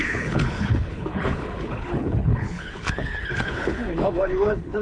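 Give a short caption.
Wind on the microphone and water against a small boat's hull, a steady rumble with a few sharp clicks, while a spinning reel is cranked to bring in a fish.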